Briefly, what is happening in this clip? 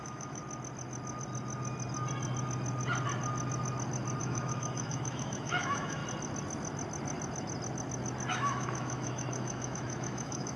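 EMD WDP-4D diesel locomotive approaching from a distance at speed: a low engine drone growing steadily louder.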